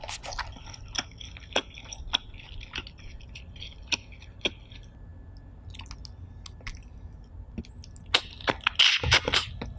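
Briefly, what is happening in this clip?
Close-miked, wet chewing of steamed shellfish meat, mixed with irregular clicks and crackles of the shells being pulled apart by hand.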